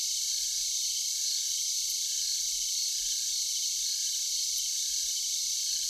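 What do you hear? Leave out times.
Night insect chorus: a steady high-pitched trilling drone.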